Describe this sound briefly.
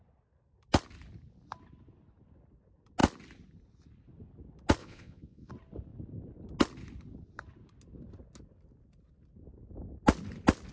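AR-type carbine firing.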